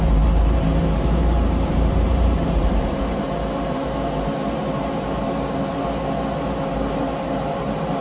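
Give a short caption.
Steady hum of machine-shop equipment, likely the CNC mill holding the vise, running with several steady tones over a low rumble.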